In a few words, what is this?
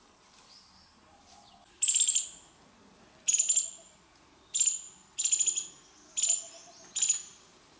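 animal chirp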